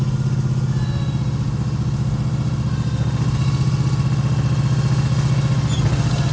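Small engine of a yellow shed-moving machine running steadily, with a rapid, even throb.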